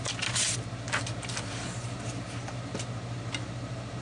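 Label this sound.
paper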